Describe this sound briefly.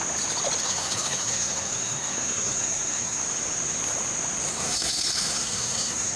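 Steady high-pitched insect drone of cricket-like chirring, with faint repeated chirps.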